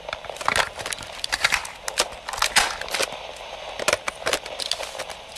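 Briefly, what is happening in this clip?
Vintage radio-cassette recorder controls being worked by hand.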